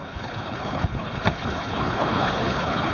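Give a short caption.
Shallow river water rushing and flowing over rocks, with wind on the microphone.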